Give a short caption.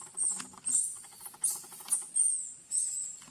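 A baby macaque screaming: a rapid run of very high-pitched squeals, each rising and falling, repeated over and over with short gaps.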